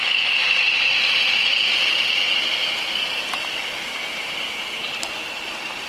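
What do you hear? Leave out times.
Model train running on the layout's track: the locomotive's electric motor whines steadily over the noise of the wheels rolling on the rails.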